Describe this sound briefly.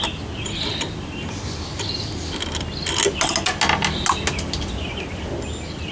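Small metal parts of a classic sewing machine's thread tension assembly clicking and clinking as the tension nut is unscrewed and the spring and tension discs are taken off for cleaning.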